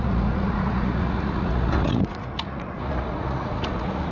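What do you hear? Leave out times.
Refuelling at a gas pump: a click as the truck's fuel door is opened, over a steady low hum.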